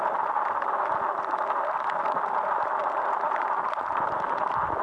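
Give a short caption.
Muffled underwater ambience heard through a submerged camera: a steady, dense water rush with gurgling and frequent faint clicks and crackles.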